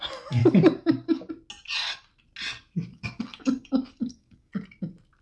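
Stifled laughter: a few breathy puffs, then a run of short voiced chuckles about three a second near the end.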